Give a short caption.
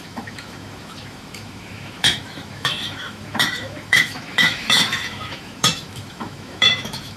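Metal spoon and fork clinking and scraping against a ceramic bowl while eating: irregular sharp clinks, some ringing briefly.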